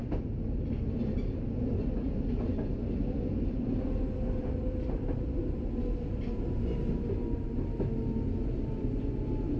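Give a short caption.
Tatra K2 tram running along the track: a steady heavy rumble of wheels on rail with a few sharp clicks over rail joints.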